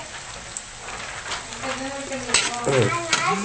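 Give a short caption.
Chopped onion and garlic sizzling in oil in a stainless steel wok, stirred with a metal spatula that clicks and scrapes against the pan now and then. A voice is heard faintly at times.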